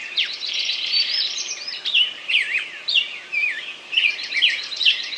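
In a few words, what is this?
bird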